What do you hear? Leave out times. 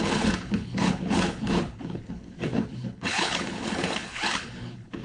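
Corded electric drill turning a hole saw on a long extension bar, cutting down through the wooden truck floor.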